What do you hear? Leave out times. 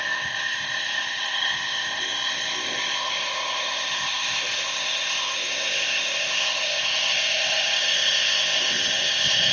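Samsung washing-machine universal motor running on a low-voltage bench DC supply, its whirring whine slowly rising in pitch and getting louder as the supply voltage is turned up from 12 V to about 24 V.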